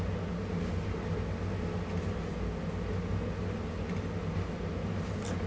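Steady low hum of room noise, with a faint click or two near the end.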